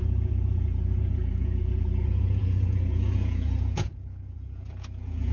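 Volvo 940 wagon running with a steady, loud low rumble from engine and road. About three and a half seconds in, a sharp click cuts it to a quieter level, which swells again until a second click near the end.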